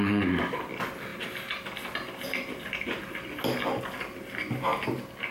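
A man's long hummed "mmm" of enjoyment through a mouthful of food, about a second long, followed by light clicks and scrapes of a fork against a ceramic plate as he pulls apart braised beef short rib.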